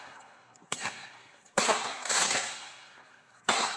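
Aerial fireworks bursting overhead: four sudden bangs, the second weaker, each followed by crackling that fades away over about a second.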